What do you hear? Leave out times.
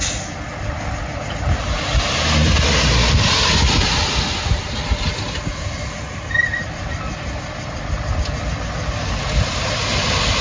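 Heavy diesel earthmoving machinery running with a steady low rumble and scattered knocks.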